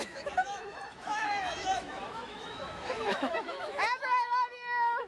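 Several people talking over one another in a crowd. Near the end, one high voice holds a single steady note for about a second.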